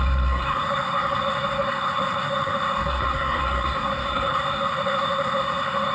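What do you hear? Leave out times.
Fadal VMC 5020A CNC vertical machining center running without cutting: a steady machine hum with a whine.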